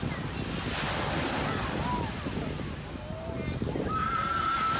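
Small waves washing on the shore, with wind buffeting the microphone and faint voices calling out in the distance.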